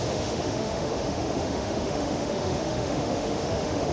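Steady rushing of fast-flowing river water, an even noise heaviest in the low range, with no breaks or separate knocks.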